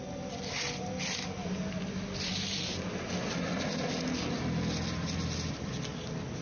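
Fingers pushing and rubbing through wet gem gravel close to the microphone: irregular gritty, squishy scrapes, loudest about half a second in and around two and a half seconds in, over a steady low hum.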